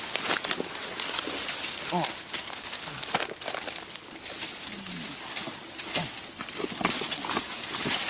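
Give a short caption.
Dry winter brush and twigs rustling and crackling as people push through on foot: a continuous run of crunches and small snaps.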